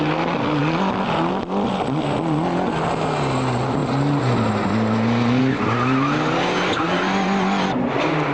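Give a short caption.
Ford Escort Cosworth Group A rally car's turbocharged 2.0-litre four-cylinder driven hard, its revs climbing and dropping again and again through gear changes and corners.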